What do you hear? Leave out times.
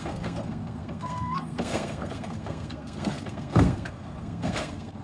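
Garbage truck at work: its engine running steadily under a series of clanks and bangs.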